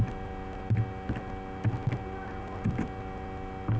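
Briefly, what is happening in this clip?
Computer mouse button clicking.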